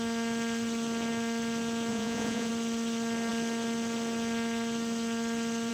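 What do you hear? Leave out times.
A steady hum held at one constant pitch, with a ladder of overtones above it, under a faint rush of air noise. It never changes in pitch or loudness.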